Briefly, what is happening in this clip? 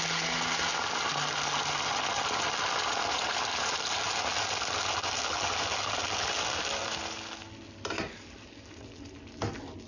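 Diced onions and poured-in tomato purée sizzling loudly and steadily in hot oil in a nonstick frying pan.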